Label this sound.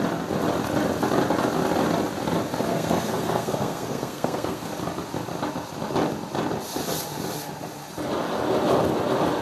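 firework fountain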